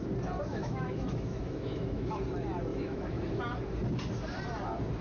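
Interior ride noise of a 1982 Comet IIM passenger coach running along the track: a steady, loud low rumble of wheels on rail, with passengers' voices chattering over it.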